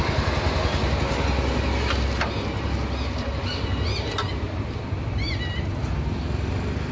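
4 hp water-cooled single-cylinder diesel engine running at a steady speed, a dense rapid chugging.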